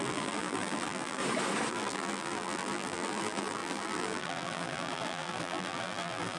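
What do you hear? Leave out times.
Shallow rocky forest stream running over stones, a steady rush and trickle of water.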